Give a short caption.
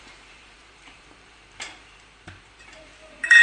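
Metal kitchen utensils knocking and clinking.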